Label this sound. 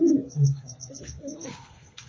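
pigeon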